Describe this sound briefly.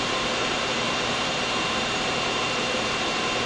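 Steady fan-type noise: an even hum and hiss with a few faint steady tones, unchanging.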